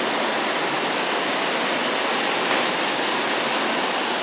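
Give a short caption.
Thunderstorm rain pouring down in a steady, even hiss.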